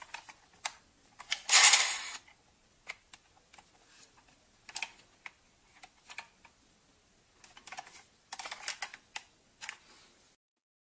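Handling noise of a die-cast model bus being picked up and turned over in the hands: scattered small clicks and taps, a louder half-second scrape about one and a half seconds in, and a quick cluster of taps near the end before the sound cuts off.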